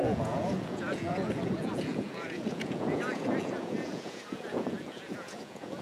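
Several people talking indistinctly, with wind on the microphone.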